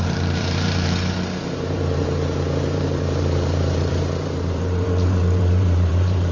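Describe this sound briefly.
Gas-engine plate compactor running steadily while it packs down a crushed-stone paver base.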